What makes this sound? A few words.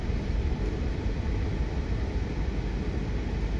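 vehicle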